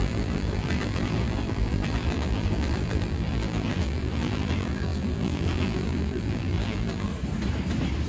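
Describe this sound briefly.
Cars of a long mixed freight train rolling past: a steady rumble of steel wheels on rail, with repeated clicking as the wheel sets cross the rail joints.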